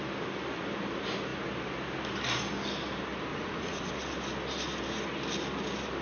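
Steel spoon scraping instant coffee powder through a fine metal mesh strainer: a couple of scrapes, then quick repeated scraping strokes over the second half, over a steady background hiss.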